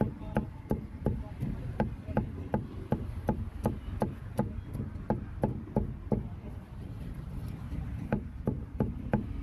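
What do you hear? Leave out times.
Cleaver chopping grilled meat on a chopping block.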